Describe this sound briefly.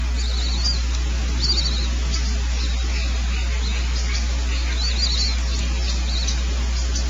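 Steady low electrical hum and hiss from a nest camera's microphone, with faint short high chirps a few times.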